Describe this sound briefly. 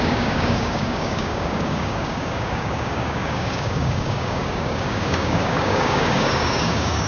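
Street traffic noise.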